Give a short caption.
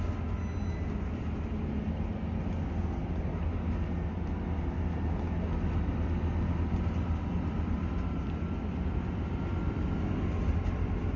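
Scania KUB single-deck city bus heard from inside the passenger cabin while driving: a steady low engine drone with road noise. The engine note shifts a few times as the bus changes speed.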